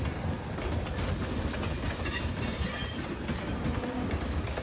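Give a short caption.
Freight cars of a manifest train rolling past close by: a steady rumble of steel wheels on the rail.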